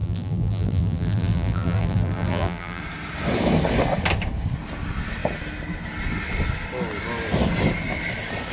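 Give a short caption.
Ford F-150 Lightning electric pickup crawling along an off-road dirt trail with low, steady tyre and cabin noise.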